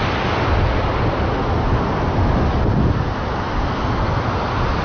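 Sea surf breaking and washing over the sand at the water's edge, with wind rumbling on the microphone.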